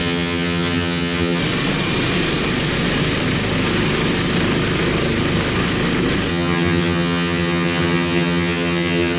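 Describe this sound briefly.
Airbus H145 helicopter running on the ground with its rotors turning: a high steady turbine whine over the even beat of the rotor blades.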